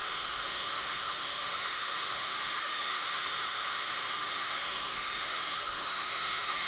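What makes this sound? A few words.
torch flame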